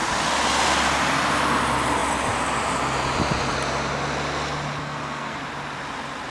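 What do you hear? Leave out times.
Road traffic: cars passing on the road.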